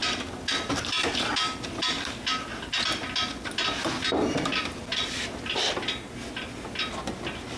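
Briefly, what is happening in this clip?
Irregular metal clinks, rattles and knocks from hands working on a heavy automatic threading attachment hung from an engine hoist chain.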